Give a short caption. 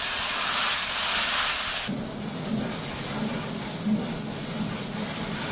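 Sauce bubbling and sizzling in a wok over a gas burner.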